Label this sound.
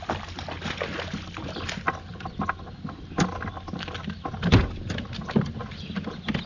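birds, fish splashing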